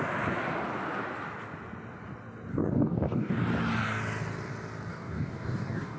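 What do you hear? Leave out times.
Road traffic passing on a highway: motorcycles, cars and a heavy cargo truck go by one after another, each swelling and fading with engine drone and tyre hiss.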